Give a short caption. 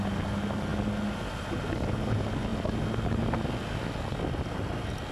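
Motorcycle engine running while riding, its pitch shifting up and down with engine speed, under steady wind noise on the phone's microphone.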